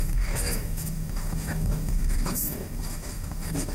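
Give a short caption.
Conklin All American fountain pen's broad steel nib writing on notebook paper: a faint scratching of the nib with small ticks as strokes begin and lift.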